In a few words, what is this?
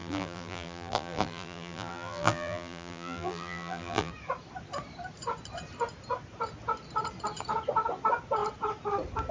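hoe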